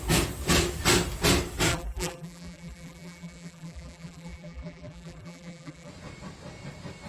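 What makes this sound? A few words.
steam locomotive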